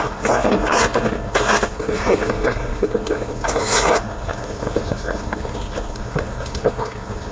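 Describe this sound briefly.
Close-miked eating sounds: meat being bitten, torn and chewed off a cooked sheep's head, with wet smacks and irregular clicks.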